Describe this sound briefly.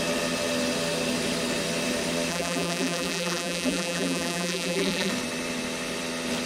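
Two cordless SDS hammer drills, a Hilti TE 4-22 and a DeWalt Atomic, hammer-drilling 1/2-inch holes into a concrete block at the same time, a steady drone.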